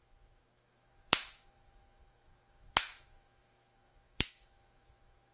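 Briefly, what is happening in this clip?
Sharp single clicks, each with a short echo.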